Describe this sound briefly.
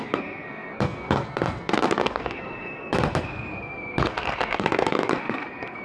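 Star mine fireworks barrage: rapid volleys of shell bursts and crackle, with repeated falling whistles over them.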